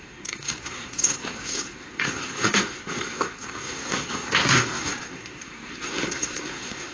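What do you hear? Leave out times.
Cloth drawstring bags being handled.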